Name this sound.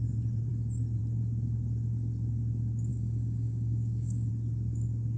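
animal call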